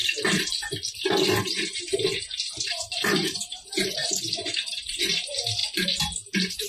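Mutton pieces frying in hot ghee in a pressure cooker, with a faint steady sizzle. A metal spoon scrapes and knocks against the pot in irregular strokes as the meat is stirred.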